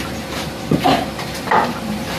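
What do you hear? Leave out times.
Metal spatula and dishes clinking and knocking: scattered sharp strikes against a large wok and plates during cooking.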